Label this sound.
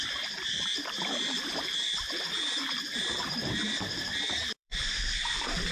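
animal chorus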